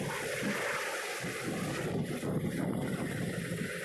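Sikorsky S-70i Black Hawk's twin turboshaft engines and main rotor at lift-off power as the helicopter rises off the pad and climbs overhead. The noise is loud and steady, with a rapid beat from the rotor blades.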